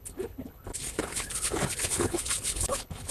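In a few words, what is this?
broom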